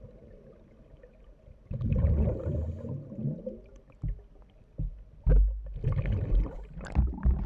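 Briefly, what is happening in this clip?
Sea water splashing and washing at the surface in irregular bursts as small waves wash over.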